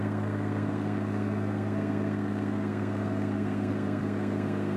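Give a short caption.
Datsun 280ZX's straight-six engine and exhaust running as the car drives at 25-35 mph, heard from a microphone on the outside of the car.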